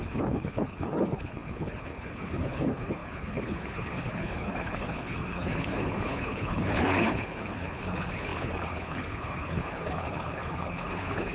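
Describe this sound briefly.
Yamaha SVHO personal watercraft's supercharged four-stroke engine running steadily at low, no-wake speed, with water sloshing against the hull and wind on the microphone.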